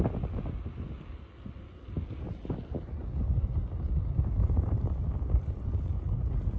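Wind buffeting the microphone of a camera on a moving electric bike: a steady low rumble that grows louder from about three seconds in, with a few short knocks in the first three seconds.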